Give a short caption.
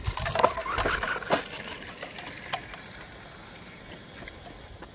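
Hard plastic body shell of an Arrma Kraton RC monster truck being lowered onto its chassis and pressed into place.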